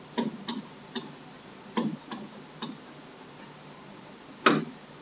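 Pen stylus tapping and clicking on a tablet screen while writing digits, a few short separate ticks with a louder tap near the end.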